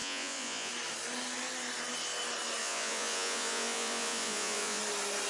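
Pro Stock pulling tractor's single-turbo diesel engine running flat out while it drags the weight sled. A loud, steady, high-revving note that slowly sags under the load and picks up again near the end.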